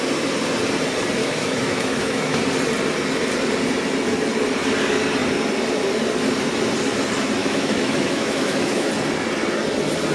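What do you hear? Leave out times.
Roborock S6 MaxV robot vacuum running steadily: its suction fan and brushes work along the edge of a hard floor, picking up quartz sand.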